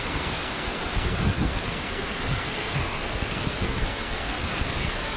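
Heavy rain falling steadily on open ground, an even hiss.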